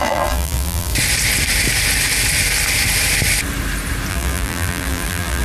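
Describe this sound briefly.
Garlic slices and a fish fillet frying in oil in a frying pan.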